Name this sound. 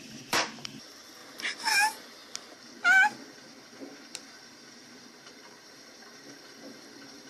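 toy handling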